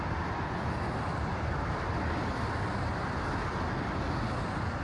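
Airbus A380 jet engines running with a steady rushing noise as the airliner turns on the runway.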